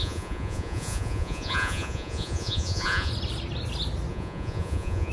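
Songbirds calling in the trees: short repeated chirps, with a few louder calls about one and a half and two and a half seconds in, over a steady low rumble of outdoor background noise.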